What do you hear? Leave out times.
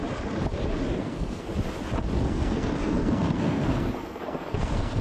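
Wind rushing over the microphone at riding speed, over the hiss and scrape of snowboard edges carving firm groomed snow.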